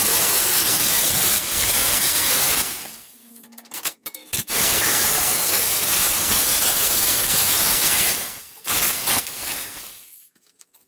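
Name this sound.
angle grinder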